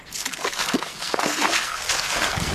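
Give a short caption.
Shallow river water splashing and sloshing in uneven bursts, with scattered knocks, loudest in two stretches.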